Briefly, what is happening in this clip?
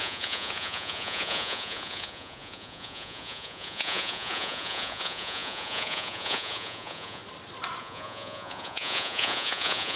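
Leaves and branches of a soursop tree rustling as a person climbs and works among them, with several sharp clicks.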